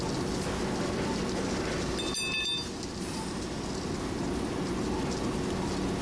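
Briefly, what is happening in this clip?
IMER Koine 35 continuous pump-mixer running steadily, a rough mechanical noise with a low electric hum.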